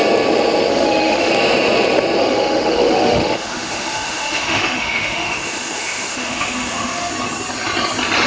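Stick (SMAW) welding arc crackling steadily, then breaking off with a click a little over a third of the way in. After that comes a steadier, quieter workshop noise that grows louder again near the end.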